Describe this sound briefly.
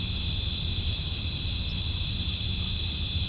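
Night chorus of crickets: a steady, unbroken high-pitched trilling, over a low hum.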